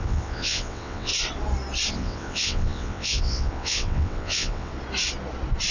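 Kapalabhati breathing: short, sharp, forceful exhales through the nose, pumped from the navel, evenly paced at about one and a half a second, with passive inhales between.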